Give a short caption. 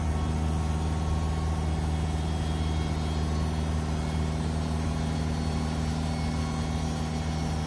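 Band sawmill engine idling with a low, rough rumble.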